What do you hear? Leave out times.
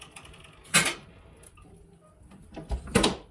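A sandblast cabinet's metal door and latch being worked: scattered clicks and knocks, a run of fast rattling clicks.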